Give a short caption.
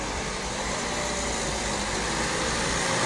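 A police car drives past close by.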